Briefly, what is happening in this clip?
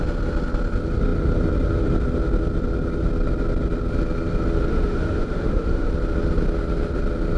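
Pegasus Quik flexwing microlight in level cruise: its engine drones steadily at constant power, heard from the open trike seat together with the rush of wind over the cockpit.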